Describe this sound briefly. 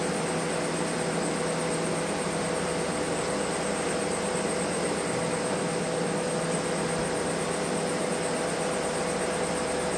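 Marble-cutting saw with a diamond blade running with a steady motor whine.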